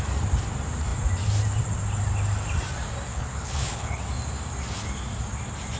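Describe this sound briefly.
Outdoor summer ambience: a steady high-pitched insect trill over a low wind rumble on the microphone, with a few faint ticks.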